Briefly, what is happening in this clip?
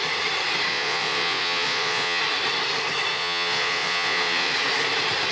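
Indian Railways passenger train's coaches passing close by: steel wheels running on the rails, a loud, steady noise throughout.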